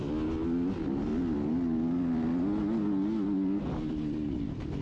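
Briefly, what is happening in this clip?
Yamaha 250 motocross bike engine under hard riding, revving up and down over and over as the throttle is worked and the gears change.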